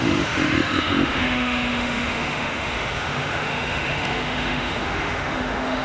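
Multiplex FunCub RC model plane's electric motor and propeller in flight: a whine that rises and falls in pitch as the plane manoeuvres. Four short low bumps come about half a second to a second in.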